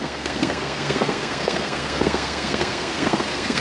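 Steady rush of a river, heard but not yet seen, with footsteps on a tarmac lane about twice a second.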